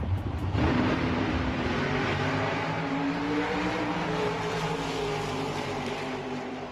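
Drag racing cars launching at full throttle about a second in. The engine note rises and falls as the cars run down the strip, and it fades toward the end as they pull away.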